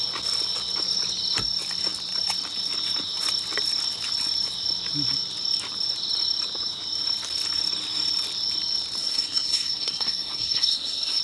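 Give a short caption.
Steady, high-pitched chorus of night insects trilling, with scattered small clicks and chewing from people eating.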